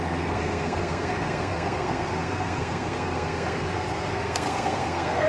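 Steady hum and rush of the hall's air conditioning or fans during a badminton rally, with a single sharp crack about four seconds in from a racket striking the shuttlecock.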